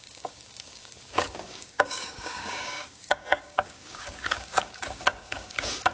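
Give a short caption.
Chef's knife julienning a red bell pepper on a wooden cutting board.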